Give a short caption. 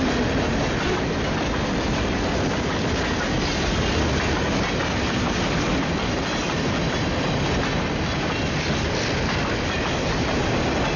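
Freight cars of a mixed freight train rolling past at a level crossing, their wheels clattering steadily over the rail joints.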